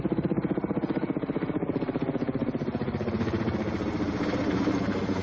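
Firefighting helicopter flying overhead, its rotor beating in a fast, even chop of about eight beats a second, smoothing out somewhat after about three seconds.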